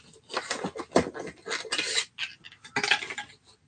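Shopkins Happy Places toy packaging being handled and opened: small hard plastic pieces inside clatter and rattle in quick irregular clicks, which stop about three seconds in.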